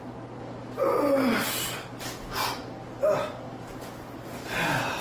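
A man grunting and breathing out hard with effort, three heavy exhales falling in pitch, the first the loudest, while working a set of dumbbell overhead presses.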